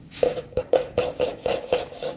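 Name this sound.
phone handling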